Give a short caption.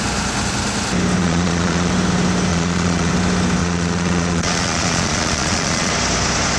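Street traffic: vehicle engines running and idling with a steady hum. The mix changes abruptly a few times.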